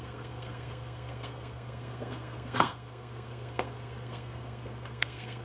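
Steady low hum of workshop background noise, with one short noise about two and a half seconds in and a few faint clicks near the end.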